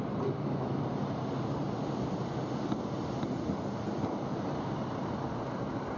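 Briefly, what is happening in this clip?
ScotRail Class 156 diesel multiple unit running in past the platform, a steady rumble of underfloor diesel engines and wheels on rail, with a few short high-pitched wheel squeals on the curved track.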